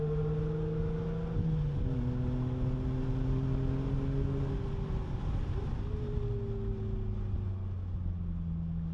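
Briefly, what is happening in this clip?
2006 BMW Z4 M's S54 inline-six with a muffler delete, heard from inside the cabin while lapping a track. The revs climb and fall again and again.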